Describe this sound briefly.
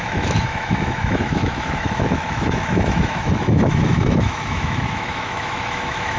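Fire trucks idling in a steady drone with a faint constant tone, while wind gusts buffet the microphone in irregular low rumbles that swell and fade several times.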